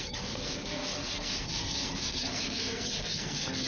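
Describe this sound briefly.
Whiteboard eraser rubbing over a whiteboard in quick, repeated back-and-forth strokes as the writing is wiped off.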